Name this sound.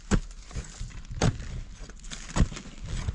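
bird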